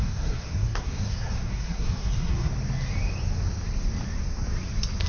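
Footsteps of a person walking outdoors, with insects trilling steadily in the background. A few sharp clicks sound about a second in and twice close together around five seconds.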